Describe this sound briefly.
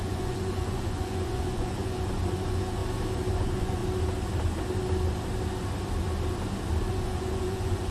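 Boeing 767-400's cabin noise while taxiing: the General Electric CF6 engines at idle give a steady hum over a low rumble, heard from inside the cabin.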